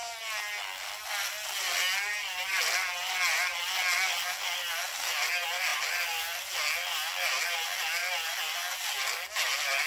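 Cordless Dremel rotary tool with a sanding drum running in the freeze plug bore of a cast-iron Mopar 318 block, sanding off loose paint and rust. Its high whine holds steady at first, then wavers in pitch from about half a second in as the drum bites into the bore wall.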